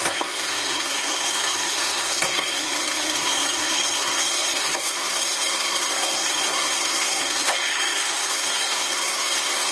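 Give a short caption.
Benchtop table saw running at speed with a steady motor whine.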